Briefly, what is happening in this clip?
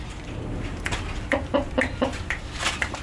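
Aseel chicken clucking.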